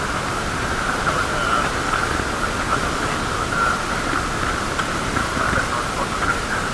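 Steady road noise from a bicycle being ridden: a continuous hum of the tyres and drivetrain, with small irregular rattles.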